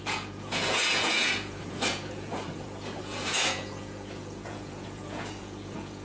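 Hard clinking and clattering, loudest in a cluster about a second in and again in a single clatter about three and a half seconds in, over a steady low hum.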